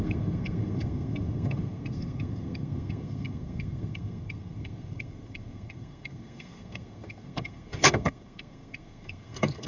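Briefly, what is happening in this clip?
Inside a Nissan NV200 van, the turn-signal indicator ticks steadily while the van slows and waits at a junction.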